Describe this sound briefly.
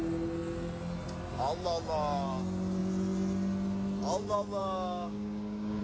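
A Honda car's engine, heard from inside the cabin, accelerating hard through the gears on the highway.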